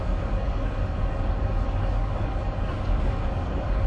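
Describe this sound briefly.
Steady low rumble of a bulk carrier's engine and machinery, with faint steady hum tones above it.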